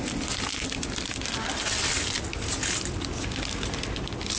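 Zip-lock plastic bag crinkling and rustling in a dense crackle as it is squeezed and handled while it holds a baking soda and vinegar mix.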